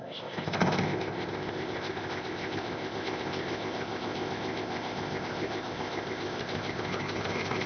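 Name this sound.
tractor engine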